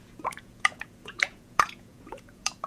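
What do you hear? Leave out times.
Plastic water bottle handled close to the microphone.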